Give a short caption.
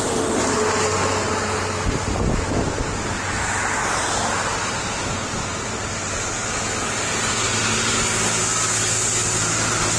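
Road traffic on a highway.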